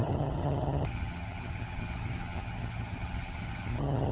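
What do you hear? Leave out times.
Engine of a Revo weight-shift trike aircraft running steadily in flight, with wind noise in the microphone. The sound changes abruptly several times, at cuts between camera clips.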